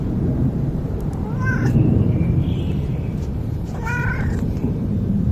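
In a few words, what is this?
cat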